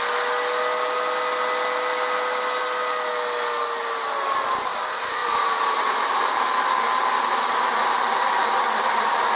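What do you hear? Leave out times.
Dolmar chainsaw cutting into a block of wood. Its motor runs steadily, and the pitch of its whine sags and recovers several times as the chain bites into the cut and is eased off.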